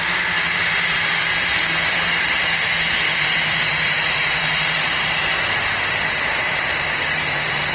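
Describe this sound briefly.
Jet engines of a taxiing Airbus A320-family airliner running at low thrust: a steady rushing noise with a high whine and a low hum underneath.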